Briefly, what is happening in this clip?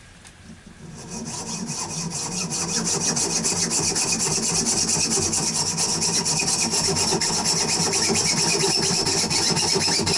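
Hacksaw cutting a metal tube clamped in a bench vise: continuous rasping strokes that grow louder, with a ringing tone from the tube sliding steadily lower in pitch.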